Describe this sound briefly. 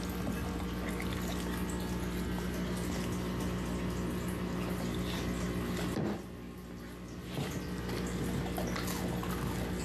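A dog licking and chewing pizza scraps off a plate, with wet smacking and lapping, over a steady electrical hum.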